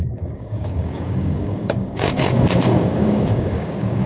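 A quick cluster of sharp metal clicks and clinks about two seconds in, as the loosened flywheel magnet rotor of a Honda Grand engine and its puller are handled to draw the rotor off the crankshaft. A steady low hum runs underneath.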